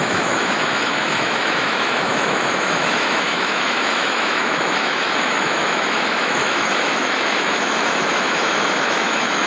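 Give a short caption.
Table-mounted electric saw with a narrow vertical blade running and cutting through wood, a loud steady machine noise.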